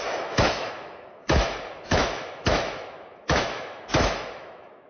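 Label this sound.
rifle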